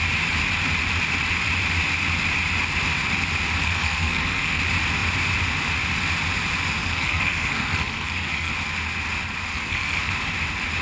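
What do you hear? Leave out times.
Steady wind rush and the single-cylinder engine of a Honda CG 150 motorcycle running at road speed.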